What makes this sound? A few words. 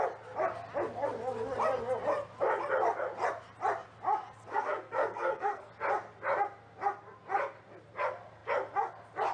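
dog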